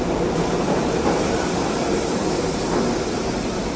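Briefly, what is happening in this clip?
R68A subway train pulling out of the station and running past on the platform track.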